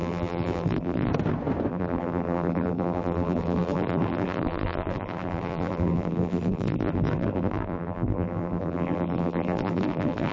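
Fireworks display: aerial shells bursting with sharp bangs, in clusters about half a second in and about six and a half seconds in, over a continuous rumble of further bursts.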